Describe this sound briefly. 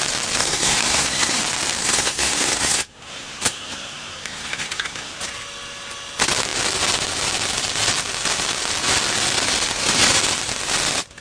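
Harbor Freight 220 V MIG welder laying weld beads on steel frame rails. It opens with a quick string of sharp crackles.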